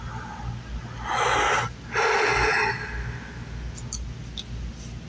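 A man's sigh, a short breath in and then a longer breath out about one and a half seconds in, followed by a few faint clicks over a low steady hum.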